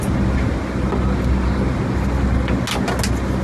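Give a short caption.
A truck's diesel engine idling steadily, with scattered sharp metallic clicks and clinks from bungee-cord hooks and the bike's parts as the bicycle is strapped to the back of the cab.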